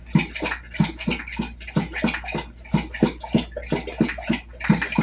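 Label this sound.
dog drinking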